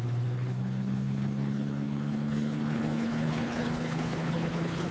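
Porsche 996 Turbo's twin-turbo flat-six pulling hard under acceleration, heard inside the cabin; its pitch climbs slowly, then shifts to a new pitch a little past halfway.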